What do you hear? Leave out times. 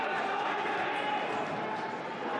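Dodgeballs bouncing and smacking off the gym floor and players during a dodgeball game, under steady shouting and chatter from players and spectators in an echoing hall.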